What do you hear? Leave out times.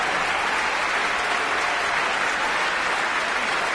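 Concert-hall audience applauding, a steady, even ovation.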